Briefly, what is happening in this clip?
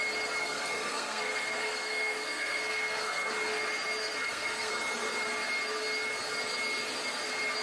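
Oreck XL upright vacuum cleaner running on carpet: a steady motor whine over a hiss of rushing air, swelling a little as the vacuum is pushed back and forth.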